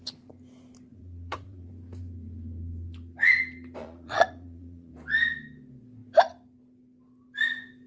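A young child's short, sharp sounds made with the voice, about six in a row roughly a second apart.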